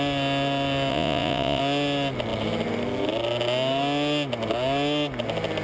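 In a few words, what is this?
dirt bike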